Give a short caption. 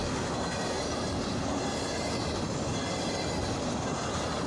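Freight train of ethanol tank cars rolling past close by, a loud, steady noise of steel wheels running on the rails.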